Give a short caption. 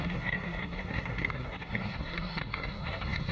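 Jet ski (personal watercraft) engine running hard at high speed.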